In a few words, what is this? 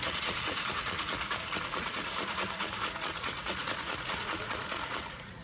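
ice in cup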